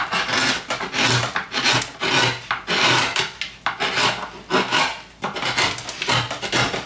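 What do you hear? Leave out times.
Hand carving gouge cutting a wooden woodcut relief block.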